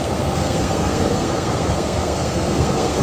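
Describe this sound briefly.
Passenger train running steadily, with the rumble and rattle of the carriage and occasional light knocks from the wheels, heard from inside the carriage through an open window.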